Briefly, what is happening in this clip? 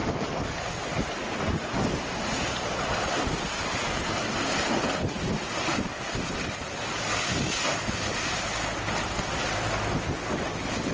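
Wind buffeting the microphone over choppy, wave-tossed sea water.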